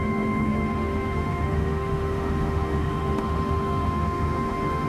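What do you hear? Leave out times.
Steady machinery drone with a constant whine of several tones over a low rumble, from pipeline welding equipment running inside the steel pipe.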